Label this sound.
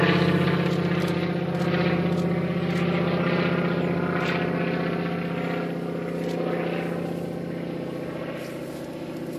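airplane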